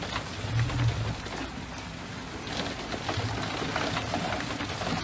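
Small bulldozer at work: its diesel engine runs with a low hum that comes and goes, under a dense crackling and crunching as the blade and tracks push over the ground.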